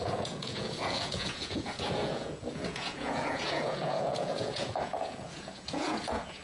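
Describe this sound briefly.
Bichon Frisé dogs whining in drawn-out pitched cries.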